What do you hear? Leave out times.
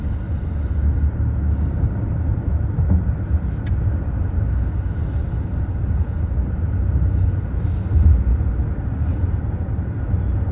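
Road noise inside a moving car's cabin: a steady low rumble of tyres and engine.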